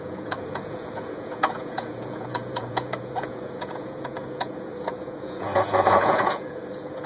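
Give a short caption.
Janome Super Automatic 348 electric sewing machine stitching through folded fabric in bursts.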